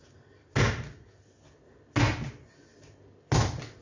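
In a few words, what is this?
dough slapping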